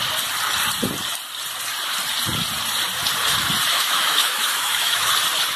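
Heavy rain pouring steadily onto a paved street, with a few brief low rumbles of wind gusting against the microphone.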